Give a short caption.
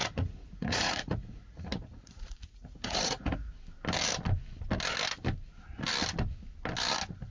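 Hand socket ratchet tightening a bolt through a steel plate into a wooden roof beam.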